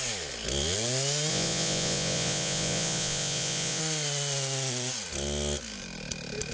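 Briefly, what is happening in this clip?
Chainsaw running at high revs while cutting into a thick tree trunk.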